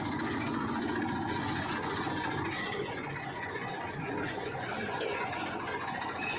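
Tractor diesel engine running steadily as the tractor drives slowly, heard close up from the driver's seat.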